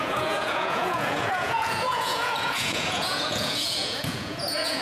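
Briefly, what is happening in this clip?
Basketball being dribbled and bounced on a hardwood gym floor, with players and spectators shouting and calling out, echoing through the hall.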